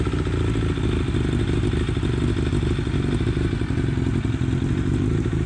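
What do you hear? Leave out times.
Suzuki Bandit's inline-four engine idling steadily through an aftermarket Devil exhaust silencer.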